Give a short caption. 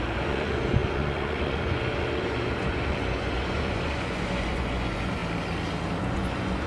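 Steady low rumble and hiss of outdoor background noise, with no clear single event.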